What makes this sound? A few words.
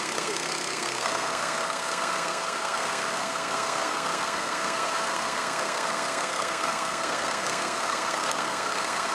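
vehicle engine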